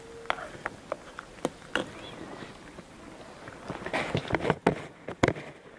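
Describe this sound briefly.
Scattered light clicks and knocks.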